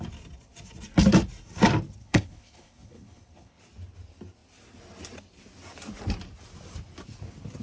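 Knocks, thumps and rubbing as the wooden dinette bench lid over the toilet compartment and its seat cushion are handled and set back in place, with the loudest thumps about one to two seconds in and softer ones later.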